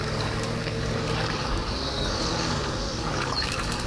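A steady low hum, with a small fish splashing at the water's surface as it is reeled in toward the end.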